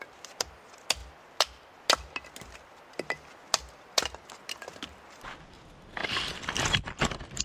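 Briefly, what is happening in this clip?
Wood cracking.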